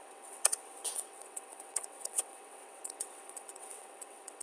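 Typing on a computer keyboard: irregular keystroke clicks in short runs.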